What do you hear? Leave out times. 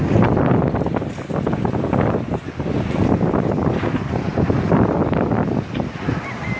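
A big fire burning through buildings: a loud, continuous rush of noise full of crackles and pops, with wind buffeting the microphone.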